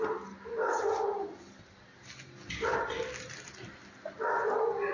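Large dog barking close by: three loud barks about two seconds apart.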